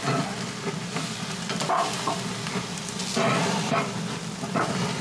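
Thick tomahawk steaks sizzling over open flames on the hot grate of a ceramic cooker, a steady hiss. Several short, louder bursts of sizzle come as metal tongs lift the steaks and set them back down to cross-hatch them, about one and a half, three and a half and four and a half seconds in.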